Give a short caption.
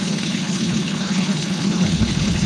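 2012 Kia Rio's GDI four-cylinder engine idling steadily while its cooling system is bled of air, the upper radiator hose being squeezed to work out the bubbles.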